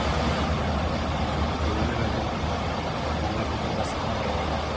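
Airliner cabin noise: a steady rushing roar with a strong low hum underneath, and a faint click about four seconds in.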